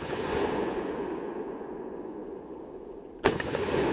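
Two shotgun shots about three and a half seconds apart, each loud and sudden, with a long echo rolling away through the woods after it.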